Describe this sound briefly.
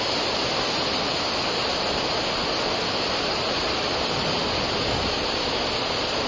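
Steady roar of heavy rain and rushing floodwater.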